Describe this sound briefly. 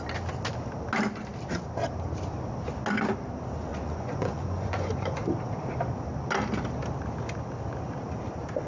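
Wooden 2x4 clamping braces and their all-thread bolts being taken off a boat transom.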